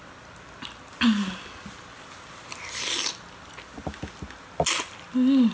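A person slurping instant noodles off a fork. There is an airy suck about two and a half seconds in, small wet clicks, a sharp lip smack about four and a half seconds in, and two short hums.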